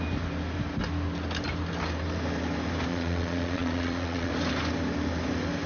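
Compact excavator's diesel engine running steadily while it works, with a few short knocks in the first two seconds and again near the end.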